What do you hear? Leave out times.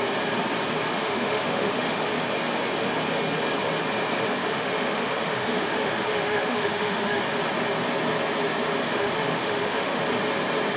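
Epilog Mini laser engraver running while it engraves a photo into black marble: a steady whir of fans and moving air with a few faint steady tones.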